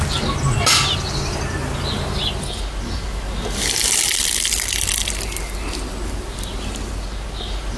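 Dry grain poured from a glass jar into a metal mesh sieve, a hissing rattle lasting a little over a second near the middle. A single sharp crack about half a second in.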